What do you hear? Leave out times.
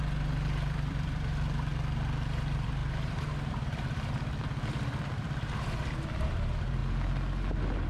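Vehicles driving through floodwater.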